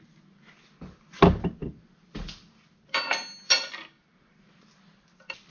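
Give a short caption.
Metal clunks and knocks from hand tools working on a Farmall C tractor's steering shaft to get it loose.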